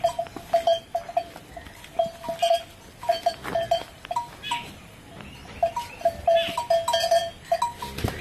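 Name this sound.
cowbell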